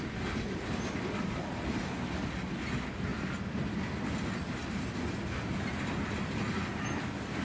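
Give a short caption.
Freight train of boxcars, tank cars and lumber-loaded flatcars rolling past close by: a steady rumble and rush of steel wheels on the rails with clickety-clack over the rail joints.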